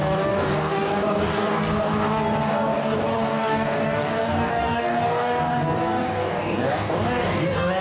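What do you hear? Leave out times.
Several four-cylinder front-wheel-drive mini stock race cars racing, their engines making a loud, steady, layered drone.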